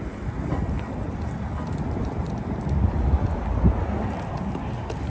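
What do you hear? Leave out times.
Wind buffeting the microphone of a camera carried on a moving bicycle, with the rumble of the tyres on a paved path.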